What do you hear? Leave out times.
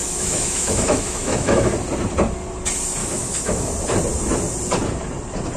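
Hankyu train's compressed air hissing in two spells.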